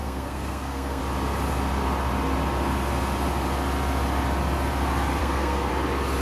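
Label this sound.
machine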